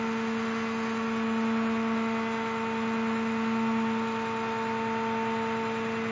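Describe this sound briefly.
DAF refuse truck's diesel engine running at steady raised revs to drive the body hydraulics, a loud, even drone with a whine on top, as the plate inside the body moves.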